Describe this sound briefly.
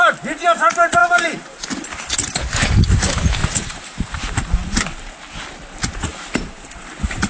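Ice axe picks and crampon front points striking hard snow and ice in uneven runs of sharp knocks and crunches as climbers kick and swing their way up an ice wall.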